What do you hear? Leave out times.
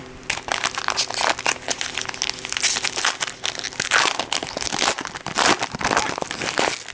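Foil wrapper of a Bowman baseball card pack being torn open and crinkled by hand.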